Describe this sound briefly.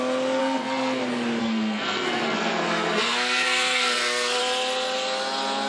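BMW E30 race car's straight-six engine heard from inside the cockpit at high revs.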